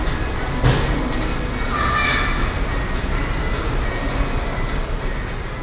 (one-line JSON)
{"title": "家樂福淡新店, 淡水區, New Taipei City - Escalator and Stroller", "date": "2016-03-11 21:24:00", "description": "In supermarkets, Escalator and Stroller", "latitude": "25.19", "longitude": "121.44", "altitude": "33", "timezone": "Asia/Taipei"}